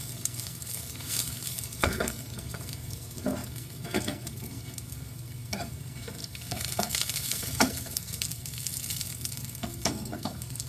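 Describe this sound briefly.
Sliced onions sizzling in hot oil in a frying pan.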